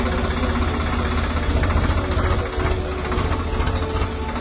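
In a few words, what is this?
tractor engine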